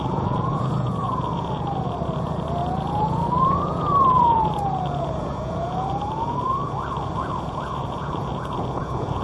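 A siren wailing, its pitch sweeping slowly up and down about every three seconds, then switching to a few short quick yelps about three-quarters of the way through. The steady hum of motorbike engines and road noise runs underneath.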